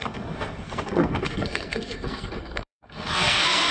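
Footsteps crunching and clicking on thin frosty lake ice. Then, after a brief break, a battery-powered ION electric ice auger starts drilling and runs loud and steady, its bit grinding through about 3 inches of first ice and throwing out chips.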